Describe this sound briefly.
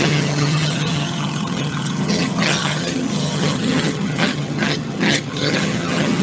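Several racing ATV engines revving up and down through the gears. The pitch climbs and drops over and over, with no pause.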